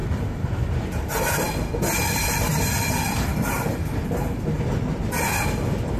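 Passenger express train rolling slowly out of a station, heard from an open coach door: a steady low rumble of the wheels on the rails. About a second in and again about five seconds in, short high screeching hisses from the wheels break in.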